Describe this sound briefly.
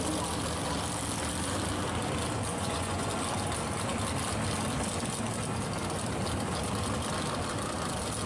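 Drag racing cars launching and accelerating hard down the strip, their engine notes climbing in pitch as they pull away.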